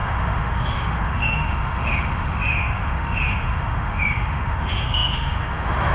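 A small bird calling a run of short, falling chirps, about two a second, over a steady background rush.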